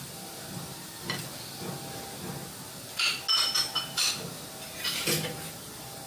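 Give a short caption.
Metal spoon clinking against a glass bowl of shrimp.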